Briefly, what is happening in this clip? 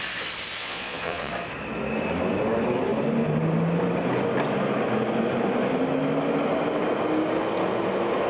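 Melbourne W class tram running close by.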